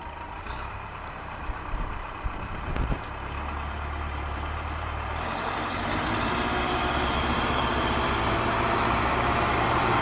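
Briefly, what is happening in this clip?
A heavy diesel vehicle engine running with a steady low throb.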